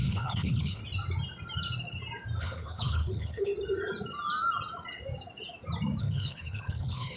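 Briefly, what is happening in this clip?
Dawn chorus of many birds chirping and trilling over one another, with low rumbles coming and going underneath.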